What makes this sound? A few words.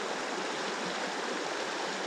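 creek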